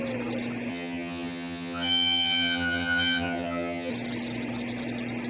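Cat yowling a warning at a dog: long, drawn-out calls of about two seconds each that slide down in pitch at the end, one fading out about half a second in and another starting about one and a half seconds in.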